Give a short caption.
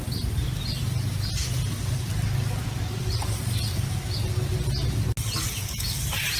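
Outdoor ambience.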